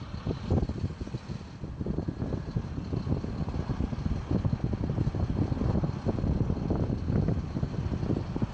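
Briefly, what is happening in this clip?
Gusty wind buffeting the microphone over the steady running of a 2005 Freightliner FL60 bucket truck as its Altec boom lowers, with a faint high steady whine throughout.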